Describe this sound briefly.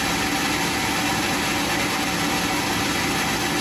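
Sawmill machinery running steadily, a constant mechanical hum and noise that does not change.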